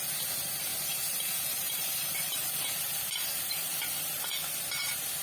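Masala paste with ground spices frying in hot oil, sizzling steadily, while a spoon stirs it, scraping and clicking against the pan about every half second.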